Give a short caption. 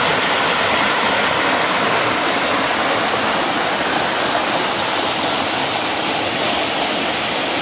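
Rushing water of a rocky stream, white water tumbling over boulders: a steady, even roar.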